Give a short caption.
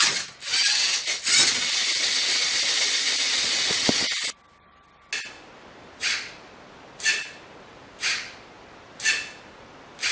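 LEGO Mindstorms NXT Rubik's Cube–solving robot at work: its motors whir in short, irregular bursts as the arm tips the cube and the turntable twists its layers, with plastic clicking and clattering.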